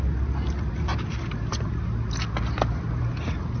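Low, steady rumble of a small children's bicycle rolling on flat tires over concrete pavement, with a few light clicks and rattles. The rumble eases off near the end.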